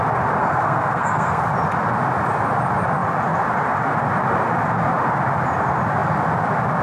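Steady, even rushing background noise, with a couple of faint high chirps about a second in and near six seconds.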